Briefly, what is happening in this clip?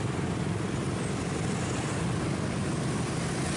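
Dense road traffic at a busy junction, mostly motorcycles and scooters with a few cars and minivans: a steady, loud mix of small engines and tyre noise.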